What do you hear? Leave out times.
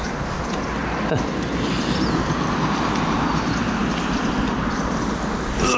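Gear being handled on a plastic kayak.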